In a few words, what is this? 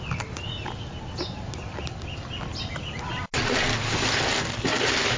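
rooster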